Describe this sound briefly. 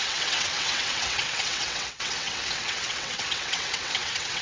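Piano's last notes dying away.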